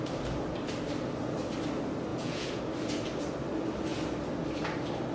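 Steady room hum with scattered faint clicks and rustles, like small movements nearby; no engine running.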